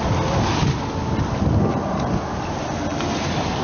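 Wind buffeting the microphone in gusts, with leaves and branches rustling and snapping in short bursts as someone pushes through a dense bush.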